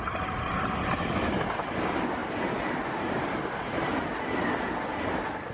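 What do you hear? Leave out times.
Sanyo Electric Railway express electric train passing at speed close by.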